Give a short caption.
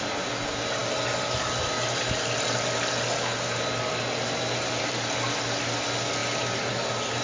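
Large aquarium's water circulation running steadily, water moving continuously over a steady low hum.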